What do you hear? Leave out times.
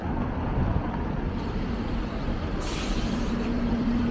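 Elizabeth Line Class 345 electric train running.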